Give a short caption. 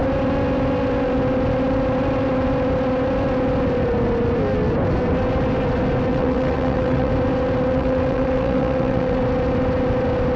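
HT803C micro drone's small electric motors and propellers running in flight, a loud steady whine picked up by the drone's own onboard camcorder microphone. The pitch holds nearly level.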